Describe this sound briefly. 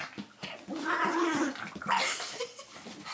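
A pug growling in play at a toy.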